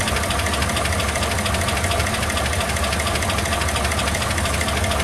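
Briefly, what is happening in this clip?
A 2004 Chevy Silverado's 5.3-litre V8 idling steadily with a rapid, even tapping. The engine is nearly out of oil and has no oil pressure.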